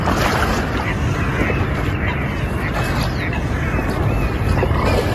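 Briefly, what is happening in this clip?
Kayak paddling on calm water: steady splashing and dripping from the paddle strokes and the water running past the hull, starting abruptly.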